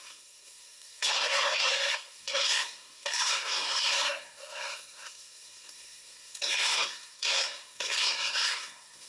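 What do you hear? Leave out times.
A spatula stirring and scraping rice with herbs and lobster around a pan, in repeated separate strokes.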